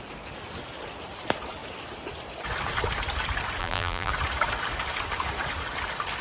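Creek water running steadily over rocks, louder and fuller from about two and a half seconds in. A single sharp click sounds about one and a half seconds in.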